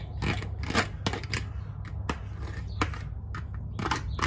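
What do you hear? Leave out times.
A metal fork scraping and tapping against a plastic colander as drained canned mixed vegetables are pushed out into a bowl.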